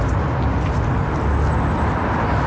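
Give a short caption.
Steady city street noise: the even rumble of road traffic, with no single event standing out.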